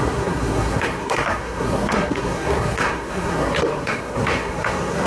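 Air hockey puck clacking against plastic mallets and the table rails during a fast rally: about ten sharp knocks at an irregular pace.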